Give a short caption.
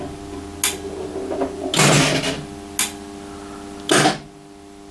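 Data East Star Wars pinball machine cycling its solenoid coils in the self-test.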